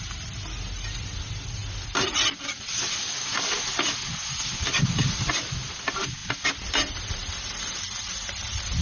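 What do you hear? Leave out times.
Chicken pieces sizzling on a Blackstone flat-top griddle.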